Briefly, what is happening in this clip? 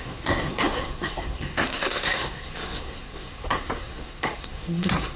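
Irregular clatter of light knocks and clinks from dishes, pots and utensils being handled at a camp kitchen.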